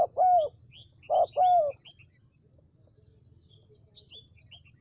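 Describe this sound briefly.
Spotted dove cooing in a long, evenly spaced series of short coos.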